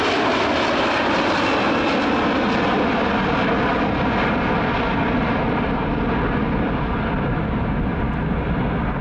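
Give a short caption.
Brussels Airlines Airbus A330's twin jet engines at take-off thrust as the airliner climbs away.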